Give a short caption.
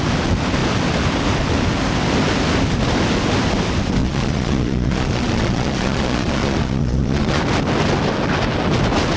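Heavy, steady wind buffeting a moving microphone, a loud rumble and hiss with no clear tone.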